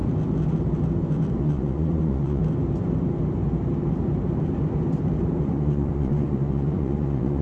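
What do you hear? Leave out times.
Steady cabin noise of a jet airliner in flight, heard from inside the cabin: engine and airflow drone with a low hum underneath.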